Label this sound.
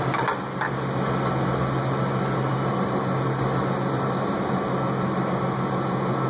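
machine hum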